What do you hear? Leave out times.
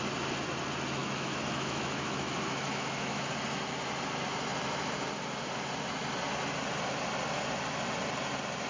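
Helicopter engine and rotor noise heard inside the cabin in flight: a steady drone with a low hum that does not change.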